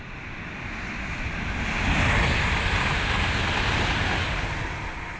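A rushing noise with a deep rumble beneath it, which builds up, peaks about halfway through and dies away again, like something large passing by.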